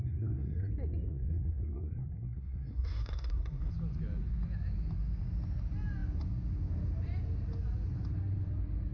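Steady low rumble of a slingshot ride's machinery as the rider capsule is brought down into launch position. A brief harsh hiss comes about two and a half seconds in, with faint voices.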